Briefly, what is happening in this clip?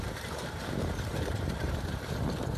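Tractor's diesel engine running steadily under load while pulling an MF-type mounted disc plough, its discs scraping and crunching through dry, stony soil.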